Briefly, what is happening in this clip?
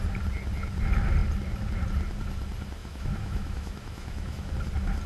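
Wind buffeting the microphone, giving an uneven low rumble.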